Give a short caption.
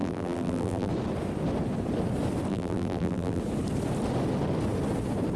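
Strong wind buffeting the microphone, with choppy river waves washing and splashing over a low grassy bank.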